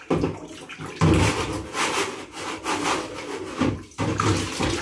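Washing-up water sloshing and splashing in a kitchen sink as small glass jars are washed by hand, in irregular splashes, the loudest about a second in.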